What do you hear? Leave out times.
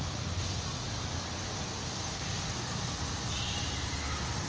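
Mitali Express passenger train passing: a steady rumble of coaches rolling on the rails, with a few faint clicks.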